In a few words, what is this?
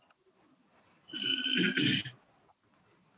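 throat clearing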